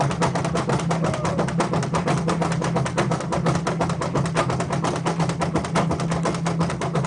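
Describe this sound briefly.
Afro-Paraguayan Kamba Cua hand drums played loud and fast in a dense, unbroken rhythm, the strokes following each other without pause.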